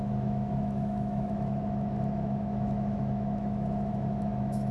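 Steady mechanical hum of the MVD 100 deposition system and surrounding cleanroom equipment, a few steady tones over a low rushing noise, with a light click near the end as the tweezers touch the chamber.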